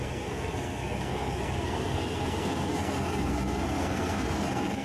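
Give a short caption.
Tractor-driven sesame thresher running steadily.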